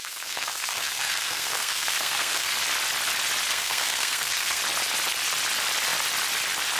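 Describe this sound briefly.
Hot oil sizzling steadily as a puri deep-fries in a wok.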